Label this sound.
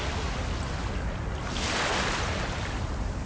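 waves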